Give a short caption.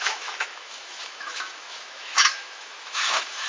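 Metal cookware and utensils clinking and clattering as they are handled, in irregular sharp clanks with a short ring.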